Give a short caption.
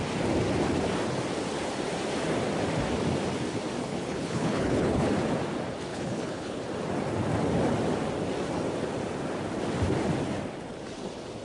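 Ocean surf.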